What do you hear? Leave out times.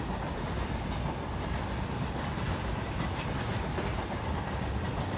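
Freight train of open BOXN wagons rolling past at speed close by: a steady rumble and clatter of wheels over the rail joints.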